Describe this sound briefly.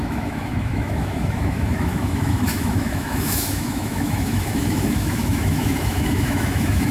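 Two diesel freight locomotives' engines running as they approach slowly along street track, with a deep low rumble that grows steadily louder.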